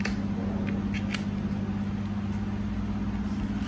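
A few small clicks and taps from a mascara tube and its packaging being handled and opened, the sharpest about a quarter-second in and another just over a second in, over a steady low hum.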